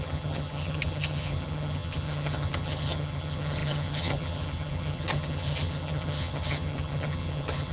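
Stiff paper journaling cards being handled and flipped through by hand: light rustling with scattered sharp ticks as the card edges knock and slide against each other, over a steady low hum.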